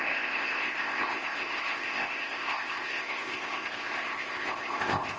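Homemade guillotine-type shredder for small branches running steadily, its knives cutting like a mechanical secateur as grass and leaves are fed in. A few sharper clacks come about four and a half seconds in.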